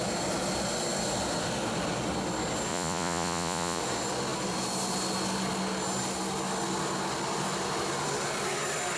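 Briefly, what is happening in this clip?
Jet airliner engines running at close range: a loud, steady roar with a high, thin whine held over it throughout.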